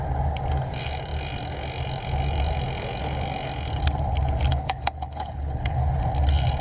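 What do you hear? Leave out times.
Riding noise from a GoPro on a moving bicycle: wind buffeting the microphone as a steady low rumble, tyres on rough tarmac, and scattered knocks from bumps in the road.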